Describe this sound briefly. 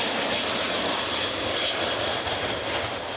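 Boeing C-17 Globemaster III's four Pratt & Whitney F117 turbofans at approach power as the transport comes in to land.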